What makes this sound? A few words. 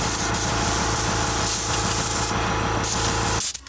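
airbrush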